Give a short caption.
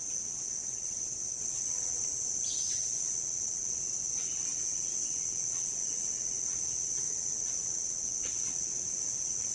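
Insect chorus.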